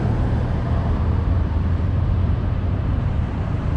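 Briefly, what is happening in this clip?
Road traffic: cars and SUVs driving past, a steady mix of engine hum and tyre noise with a low rumble.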